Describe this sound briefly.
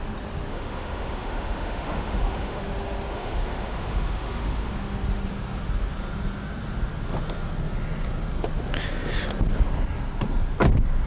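Outdoor background noise with an uneven low rumble of wind and handling on a handheld microphone.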